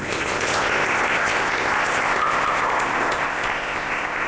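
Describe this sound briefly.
Audience applauding.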